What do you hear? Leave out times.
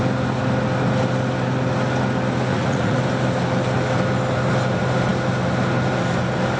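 John Deere 9550 combine running steadily under load while picking up and threshing swathed rye: a diesel engine and threshing machinery with a steady hum and several constant whining tones.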